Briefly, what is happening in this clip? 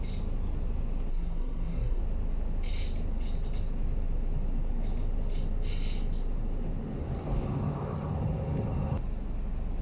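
MAN A22 city bus on the move, heard from inside the saloon: steady engine, drivetrain and road rumble, with short rattles now and then.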